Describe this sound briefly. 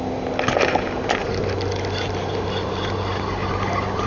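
Steady low engine drone from passing motor traffic, holding a few fixed pitches.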